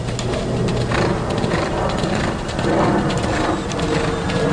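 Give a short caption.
Hoofbeats of a Thoroughbred horse cantering on sand arena footing.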